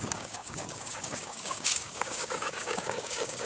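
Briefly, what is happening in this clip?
Siberian husky panting on a walk, over irregular crunching footsteps in dry grass and leaves.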